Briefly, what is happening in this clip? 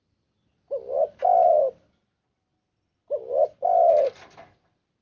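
Spotted dove cooing.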